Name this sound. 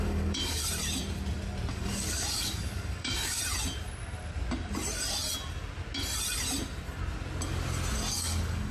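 knife sharpening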